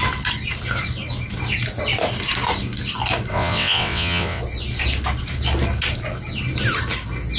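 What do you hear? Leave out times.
Close-up crunching and chewing of firm, unripe green mango dipped in shrimp paste, a run of sharp crunches, with chickens clucking in the background.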